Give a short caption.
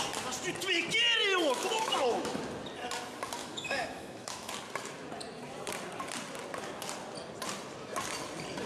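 Badminton play in a large, echoing sports hall: sharp racket-on-shuttlecock hits and footfalls on the court floor come as a string of clicks.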